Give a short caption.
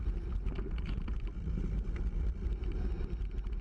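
Mountain bike ridden over a dirt and gravel trail: wind buffets the microphone with a steady low rumble, while the tyres crunch over the ground and the bike clicks and rattles on the bumps.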